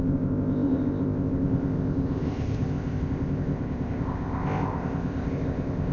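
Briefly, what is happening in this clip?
A car's engine hum and road rumble heard from inside the cabin while driving, the hum drifting gently up and down in pitch with speed.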